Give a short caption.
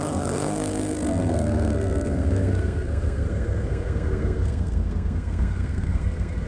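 ATV engine heard from the rider's seat, revving up and down repeatedly as the quad pushes through deep snow.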